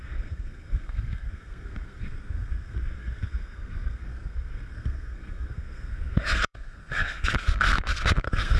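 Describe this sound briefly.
Wind rumbling on the camera microphone on a ship's open deck, a steady low rush.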